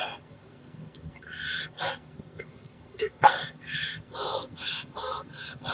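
A man gasping and breathing hard through his mouth against the burn of a scorpion pepper: one loud gasp right at the start, then, from about one and a half seconds in, a run of quick sharp breaths, about two a second.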